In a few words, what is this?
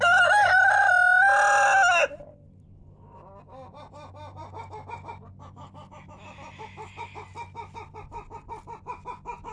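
rooster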